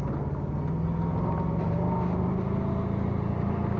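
A motor running steadily: a low hum with a faint whine that rises slightly in pitch about a second in.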